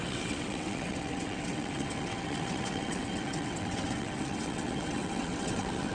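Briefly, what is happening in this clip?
XCMG cold milling machine running as it mills the asphalt road surface: a steady, loud mix of diesel engine and cutting drum.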